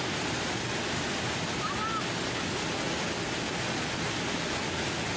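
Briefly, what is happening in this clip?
Steady rushing of a shallow stream flowing over rocks.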